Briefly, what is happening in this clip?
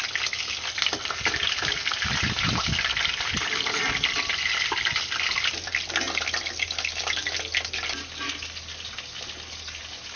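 Food frying in hot oil in a pan, sizzling steadily, with scattered clicks and scrapes of a utensil stirring it.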